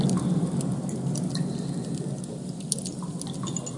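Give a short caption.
Designed ambient soundscape: a low rushing drone that swells and fades in slow waves, with scattered small clicks and brief high tones over it.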